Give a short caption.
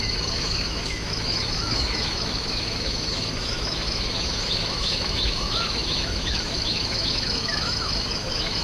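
Morning outdoor ambience of birdsong.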